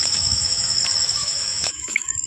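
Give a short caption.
Crickets chirring steadily in a high, finely pulsing chorus.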